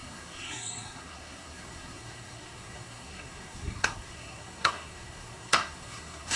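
A screwdriver jabbing down into a lithium battery in a metal cup: four sharp clicks, starting about three and a half seconds in and roughly a second apart, with a dull knock at the first.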